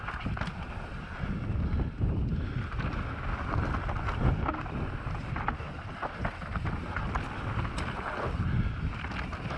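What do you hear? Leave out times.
Enduro mountain bike descending a rough dirt trail at speed: wind rushing over the microphone and tyres running over dirt and roots, with frequent knocks and rattles from the bike over bumps.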